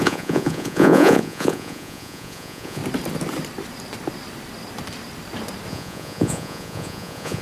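Soft rustling of a cloth towel being handled and rubbed, in quick scratchy strokes that are loudest about a second in. After that it goes quiet, with only a few faint rustles and taps.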